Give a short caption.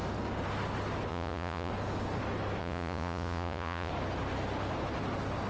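Can-Am Outlander 1000 ATV's V-twin engine running steadily under way, with wind rushing over the microphone.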